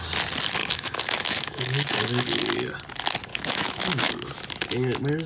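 Plastic blind bag crinkling and crackling irregularly as hands pull and twist it, trying to tear it open.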